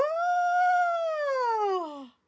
Speech > Solo speech
High pitch female voice saying "oh" in a happy and a bit surprised way, as when you get good news. It's my own voice, simply recorded with my iphone.
female, happiness, joy, oh, surprise, voice, woman